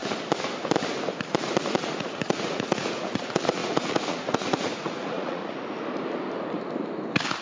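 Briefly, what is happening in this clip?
A 96-shot consumer firework battery (cake) firing.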